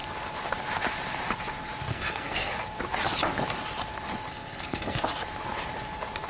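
Soft paper rustles and small clicks as the pages of a book are handled and turned, the loudest rustle about halfway through, over a faint steady hum.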